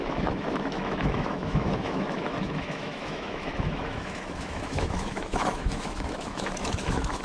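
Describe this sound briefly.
Scott Spark 960 full-suspension 29er mountain bike rolling down a rocky dirt trail: tyres crunching over loose stones and dry leaves, with the bike rattling and knocking over the rough ground.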